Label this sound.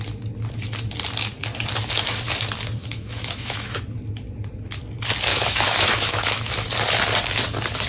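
plastic bag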